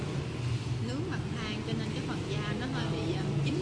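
Restaurant background: indistinct chatter of other people talking, over a steady low hum.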